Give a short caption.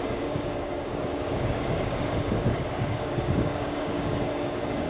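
Vehicle driving on a dirt road: a steady drivetrain hum over a rumble of tyres on the unpaved surface.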